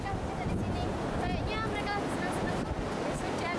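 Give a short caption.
Wind buffeting the camera microphone in a steady, heavy rumble, with girls' voices talking underneath it at times.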